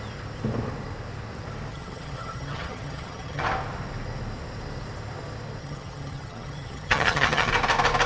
lisbon, travessa do salitre
hotel lisboa plaza, room 612, window open